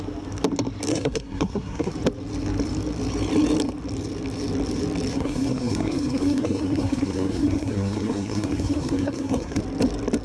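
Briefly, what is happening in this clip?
Wind and road noise on a bicycle-mounted camera as the bike pulls away from a standstill and picks up speed, with motor traffic running alongside.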